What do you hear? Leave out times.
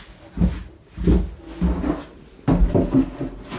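Irregular knocks, bumps and short rustles of equipment being handled and unpacked, with a few louder rustling bursts.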